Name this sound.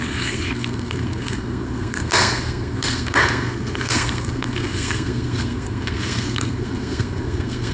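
latex gloves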